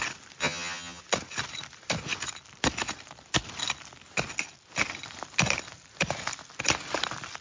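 A geologist's rock pick striking and scraping loose sandstone rubble, with repeated irregular clinking strikes at about two a second as stones and gravel are knocked loose.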